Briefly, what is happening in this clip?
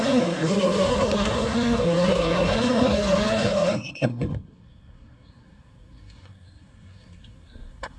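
Geprc Mark 5 FPV quadcopter's brushless motors and propellers buzzing loudly.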